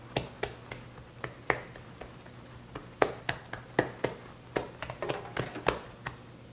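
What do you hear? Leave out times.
Hands patting and pressing bread dough flat on a floured granite countertop.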